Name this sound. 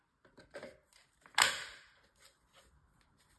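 power tool battery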